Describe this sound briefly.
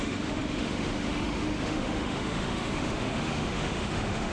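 Racing kart engine running hard on track.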